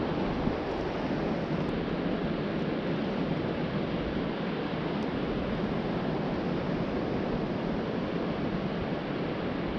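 Surf washing onto the beach, a steady rush of noise, with wind buffeting the microphone.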